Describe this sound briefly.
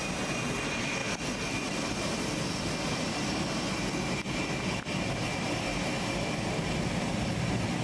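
F/A-18 jet engines running on a carrier flight deck: a steady loud roar with a high whine.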